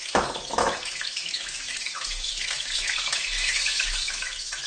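Battered fish deep-frying in a pot of hot oil: a steady sizzle with fine crackling, and two sharp knocks near the start.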